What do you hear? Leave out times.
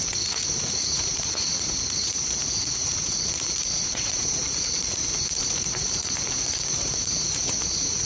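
Wood campfire crackling with frequent sharp pops over a steady, high-pitched chorus of night insects.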